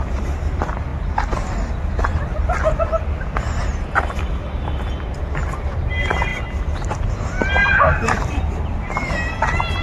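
Outdoor ambience: a steady low rumble with scattered faint clicks and short distant calls, which grow clearer from about five and a half seconds in.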